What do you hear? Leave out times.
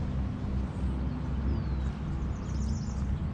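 Outdoor ambience beside a small river.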